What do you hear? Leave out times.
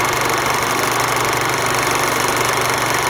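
Film projector running.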